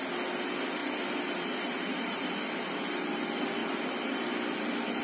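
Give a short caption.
FC IV 3600 high-speed tissue paper slitting machine running: a steady, loud whir of its electric drive motors and spinning rolls, with a constant high whine over it.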